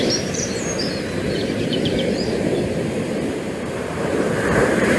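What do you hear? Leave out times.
Wind buffeting a GoPro microphone in gusts, over the wash of bay water against the pier and the rock seawall.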